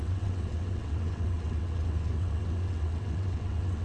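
A steady low hum that holds even and unchanging, with no other event.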